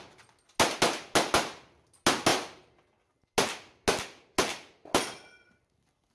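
Handgun fired about eleven times during an IPSC stage. A single shot comes first, then four quick shots in two pairs, another pair, and four more about half a second apart. A brief ringing tone follows the last shot.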